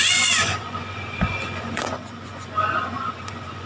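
Steering servo of an MN86KS RC crawler whirring briefly as it turns the front wheels, its pitch rising then falling. A single sharp click follows about two seconds in.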